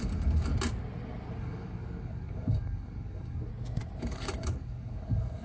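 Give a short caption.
Irregular pops and knocks from a Toyota's front strut top mount as the steering wheel is turned with the wheels off the ground.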